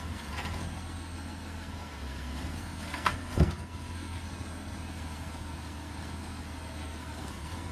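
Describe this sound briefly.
Peterbilt 320 garbage truck's diesel engine idling steadily while the Heil Durapack 7000 automated side-loader arm grabs and dumps carts.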